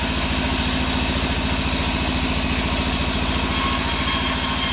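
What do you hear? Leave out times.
Sawmill band saw running with a steady drone as a sengon plank is fed through the blade.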